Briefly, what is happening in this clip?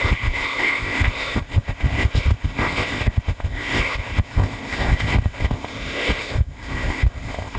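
KTM enduro dirt bike engine running and revving up and down as the bike is ridden, with occasional sharp knocks from the bike over rough ground.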